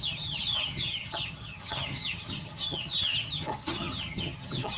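Chickens chirping nearby: a steady run of short, high chirps, each falling in pitch, several a second.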